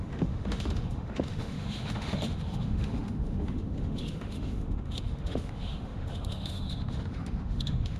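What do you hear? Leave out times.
Wind on the microphone and water lapping against a plastic kayak hull at sea: a steady low rumble with scattered small knocks and splashes.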